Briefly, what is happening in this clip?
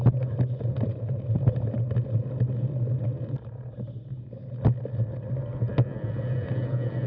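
Mountain bike with plus-size tyres rolling fast over a rocky trail: a steady rumbling rattle of tyres and bike, broken by frequent sharp knocks and clatters as it hits rocks.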